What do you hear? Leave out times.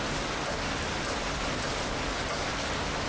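Steady rain falling.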